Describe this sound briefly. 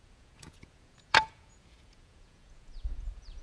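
Hatchet striking and splitting small pieces of firewood on a wooden chopping stump: about a dozen sharp, irregularly spaced chops, with wood cracking as the pieces split.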